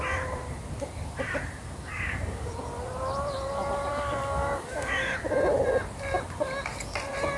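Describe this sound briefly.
Chickens clucking and calling faintly, with short clucks and several drawn-out calls.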